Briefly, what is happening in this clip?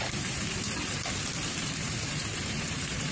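Eggs and tortilla pieces sizzling steadily in a frying pan on the stove, with faint scattered crackles.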